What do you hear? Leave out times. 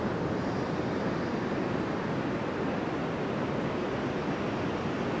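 Steady wash of sea surf breaking along a beach, an even hiss with no distinct swells or breaks.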